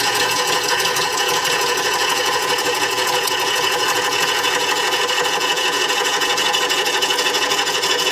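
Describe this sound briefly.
A turning tool cutting a spinning maple bowl blank on a wood lathe.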